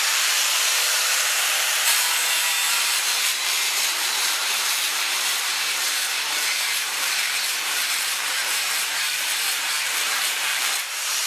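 Angle grinder with an A-type offset grinding wheel grinding the surface of a steel plate: a steady, harsh grinding noise, with a brief dip about 10.5 seconds in.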